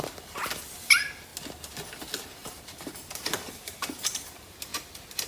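Two kittens play-wrestling on a tile floor: irregular scuffling and light clicks of paws and claws, with a short high squeak about a second in.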